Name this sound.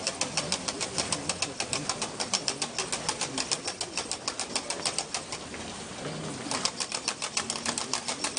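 percussion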